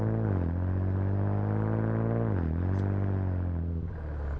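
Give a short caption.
Infiniti Q60 twin-turbo V6 through an unresonated Fast Intentions catback exhaust with lower downpipes, on a cold start.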